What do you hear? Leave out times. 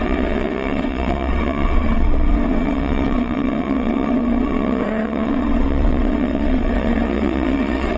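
A Pro Truck race truck's engine, heard from inside the cab, running at racing speed with its pitch rising and falling again and again as it accelerates down the straights and lifts for the turns, over a steady low rumble.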